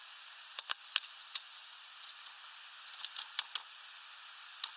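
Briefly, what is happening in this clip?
Great spotted woodpecker pecking at seeds on a wooden feeder tray.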